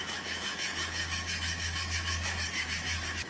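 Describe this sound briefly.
Steel knife blade being hand-sanded.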